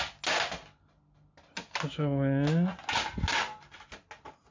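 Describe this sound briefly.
Metal tin of Caran d'Ache watercolour pencils being handled: a handful of sharp metallic clacks and knocks from the tin and its lid.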